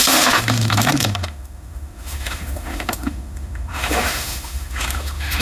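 Freshwater snails tipped from a net into a plastic bucket, their shells clattering loudly about half a second in. Softer splashing and dripping follow as the net goes back into the water.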